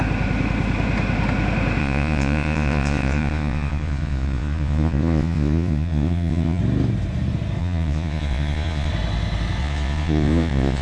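ATV engine running steadily, then revving up and down in uneven surges from about halfway, and revving again near the end.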